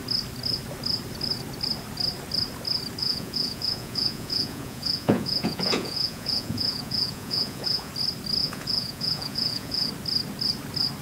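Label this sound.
cricket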